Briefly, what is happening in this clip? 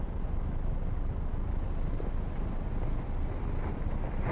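Steady wind rumble and hiss on a quadcopter camera's microphone, with the motors stopped.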